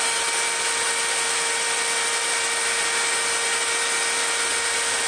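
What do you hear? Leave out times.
Table-mounted router running steadily with a high whine.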